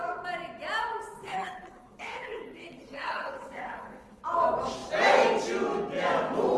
Lithuania, Utena, rehearsal at local cultural centre
reheasal for some folklore festival
28 February, ~19:00